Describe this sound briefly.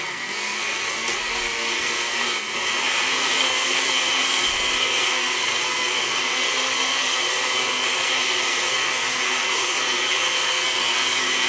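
Countertop blender running, blending pitaya purée with cream cheese and sugar.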